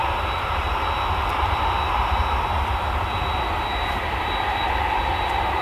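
Distant jet airliner engine noise: a steady rushing hiss with a low rumble beneath and a thin, steady high whine over it.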